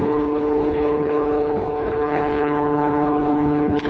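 Engine and propeller of the Oracle Challenger III aerobatic biplane flying overhead: a loud, steady drone holding one pitch, with a brief dip about four seconds in.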